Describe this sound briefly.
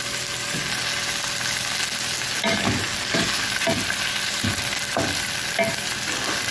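Diced vegetables sizzling steadily in a frying pan as they are stir-fried.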